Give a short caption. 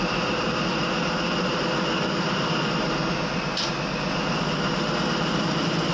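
Steady running noise inside the cab of a Class 43 HST diesel power car under way.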